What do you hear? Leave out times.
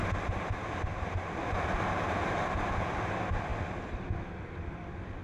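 Wind rushing over the microphone of a camera moving fast along a rough dirt track, with frequent short low thumps from the bumpy ground.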